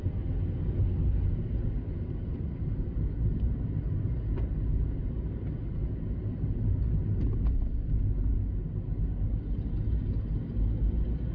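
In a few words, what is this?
car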